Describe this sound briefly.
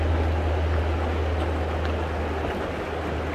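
Mountain river flowing over rocks: a steady, even rush of water with a low rumble underneath.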